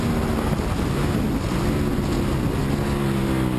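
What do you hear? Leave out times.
Ducati 1198R superbike's L-twin engine at speed, heard from onboard.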